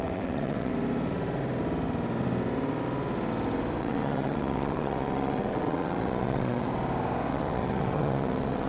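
Steady background hum and hiss with a faint, constant high-pitched whine and no distinct events.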